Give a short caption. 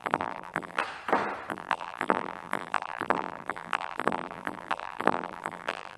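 Table tennis ball in a fast backhand topspin rally against a rebound board, clicking off the bat.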